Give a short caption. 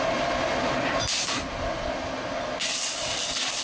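Stick (SMAW) welding: a steady hum and a few clicks.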